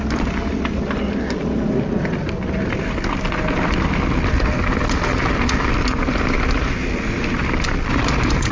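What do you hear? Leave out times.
2022 Nukeproof Dissent Comp mountain bike riding down a dirt trail: tyres rolling over dirt and leaves, with the frame and drivetrain rattling and clicking over roots and rocks. Wind rumbles on the microphone throughout.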